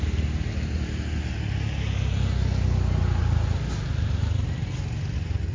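A motor vehicle passing on a nearby road: a low rumble of engine and tyres that swells to its loudest about halfway through and then eases off.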